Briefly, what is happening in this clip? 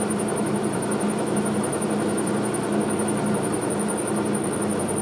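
Logan metal lathe running steadily under power, its motor and gearing giving an even hum with a thin high-pitched whine over it, while a cutter turns down a part in the chuck.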